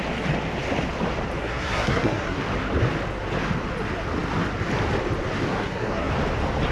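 Strong wind buffeting the microphone over the rush and splash of rough sea along a sailboat's hull, steady throughout.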